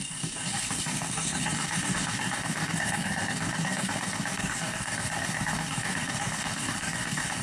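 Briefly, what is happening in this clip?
Small electric motor of a homemade sausage-wobbling machine running, whirring and rattling as it swings a crank arm round.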